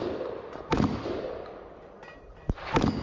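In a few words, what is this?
shotgun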